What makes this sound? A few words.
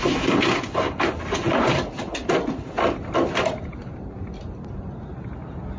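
knocking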